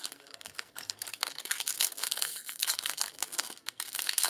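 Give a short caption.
Foil wrappers of trading card packs crinkling as they are handled and opened, a continuous run of irregular rustles and crackles.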